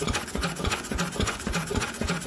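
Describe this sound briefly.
Lister B single-cylinder stationary petrol engine running steadily just after a cold start, warming up as its choke is eased off. It gives a fast, even beat with sharp ticks from the valve gear.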